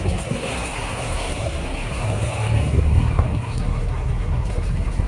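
Four-wheel-drive vehicle's engine running with a steady low hum while driving over a gravel track, with rough tyre and gravel noise, heard from inside the cabin.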